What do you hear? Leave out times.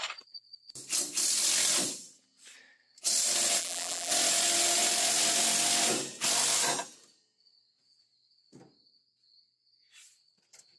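A cricket trills steadily under scattered clicks and knocks of work on metal.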